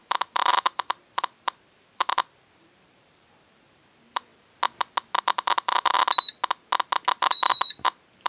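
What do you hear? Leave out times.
SV500 Geiger counter ticking from its faulty beta-gamma probe.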